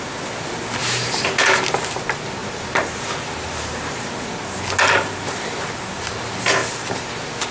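Scattered light taps and clicks, about seven spread irregularly, with some rustling: crayons and papers being handled on classroom tables while students colour.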